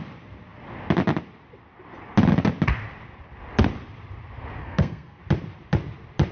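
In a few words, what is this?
fireworks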